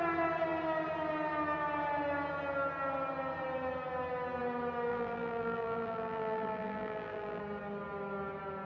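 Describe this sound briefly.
ASC T-128 rotating outdoor warning siren sounding a steady tone.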